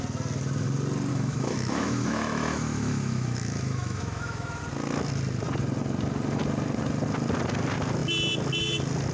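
Motorcycle engine running steadily while riding, with two short horn beeps in quick succession near the end.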